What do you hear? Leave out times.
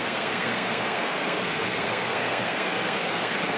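Heavy rain pouring steadily, an even, unbroken hiss of a downpour.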